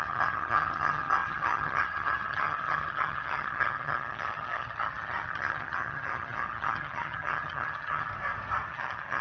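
Hornby model Mallard train running on a model railway layout: a steady rhythmic clicking of wheels over the track, a few clicks a second, over a continuous running hum.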